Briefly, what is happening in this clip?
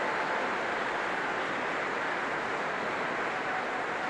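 Large crowd applauding and cheering, with whoops and shouts over dense clapping that rings in a reverberant stone church.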